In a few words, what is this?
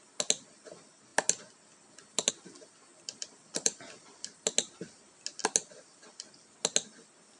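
computer keyboard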